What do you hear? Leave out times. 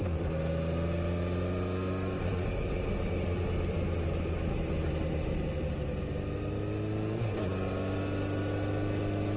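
Kawasaki Z900RS inline-four engine heard from the rider's seat while under way.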